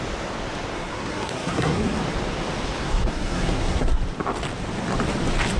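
Strong wind buffeting the microphone: a steady rushing with low rumbling, swelling in gusts about three and four seconds in.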